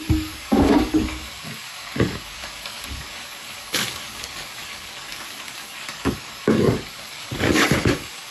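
Kitchen handling noises: a handful of separate knocks and short rustles as dry homemade breadcrumbs are tipped into a clear plastic bowl and bowls are moved on the tabletop, the loudest clusters about half a second in and again near the end.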